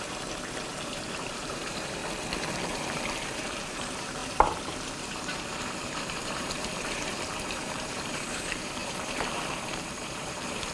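A pan of Persian green bean and beef stew simmering steadily on the stove, with one short knock a little before halfway through.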